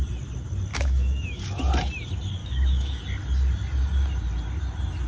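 Wind buffeting the microphone in gusts, a low rumble that rises and falls. There is a sharp click about half a second in and a few faint high chirps.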